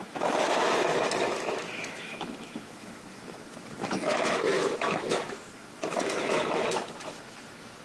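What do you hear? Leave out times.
Plastic wheels of a red toy wagon rolling and rattling over a concrete driveway as a toddler pulls it in three short spurts.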